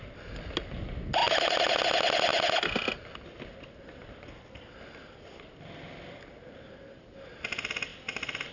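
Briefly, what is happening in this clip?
Airsoft rifle firing on full auto.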